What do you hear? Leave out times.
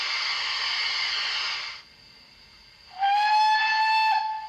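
Bachmann Dukedog (GWR Earl class 4-4-0) model locomotive's DCC sound decoder playing through its small onboard speaker.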